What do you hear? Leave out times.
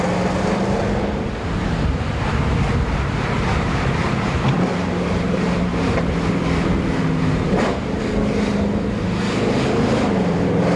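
Mercedes-Benz C63 AMG's V8 exhaust heard from inside the cabin, accelerating in repeated rising pulls, each falling back at a gear change.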